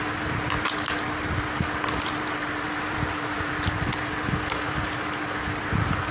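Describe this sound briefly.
Light plastic clicks and handling noise from a toy RC car's plastic transmitter as its battery compartment is worked and a battery fitted.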